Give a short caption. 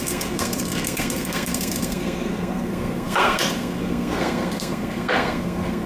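Typing on a slim, low-profile wireless computer keyboard.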